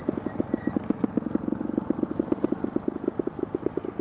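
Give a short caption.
Trials motorcycle engines running at low revs down a rocky trail.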